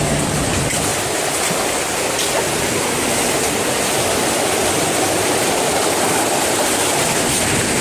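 Small ocean waves washing up on a sandy beach, a steady rush of surf. Two brief sharp clicks sound about a half and two seconds in.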